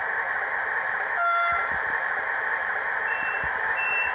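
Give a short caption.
Model TGV's sound decoder playing through its small onboard speaker.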